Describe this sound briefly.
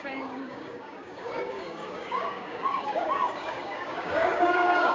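A woman speaking over a microphone and PA in a large hall, with audience chatter underneath.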